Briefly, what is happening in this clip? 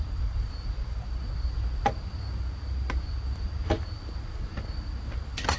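Hoe blades striking and scraping into dry, stony soil: a few light knocks early on.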